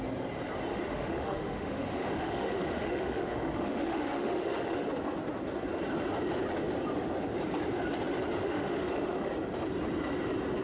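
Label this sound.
passenger train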